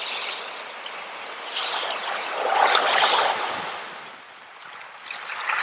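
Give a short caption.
Small waves breaking and washing up over a shell-and-pebble beach, the water hissing as it runs through the shells.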